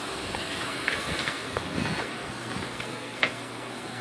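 Steady outdoor background noise with light wind on the microphone, and a faint knock about three and a half seconds in.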